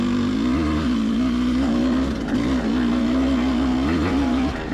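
Off-road dirt bike engine running under load on the trail, its pitch rising and falling repeatedly with the throttle.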